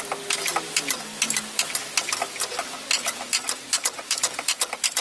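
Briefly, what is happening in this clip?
Hand ratchet wrench clicking in quick runs, over and over, with short pauses between runs.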